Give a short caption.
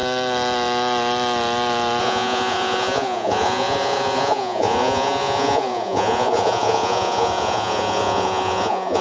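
Stihl 070 two-stroke chainsaw at full throttle, ripping lengthwise along a dead, dry bayur log; the engine is screaming, its pitch sagging under load and recovering several times. The tough, stringy wood keeps the chain from biting, so even a sharp chain cuts as if dull.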